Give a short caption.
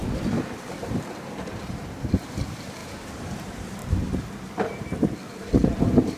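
Wind buffeting the microphone in irregular low gusts.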